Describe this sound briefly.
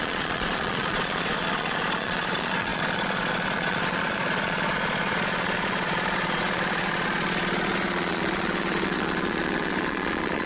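An engine running steadily and evenly, with no change in pace.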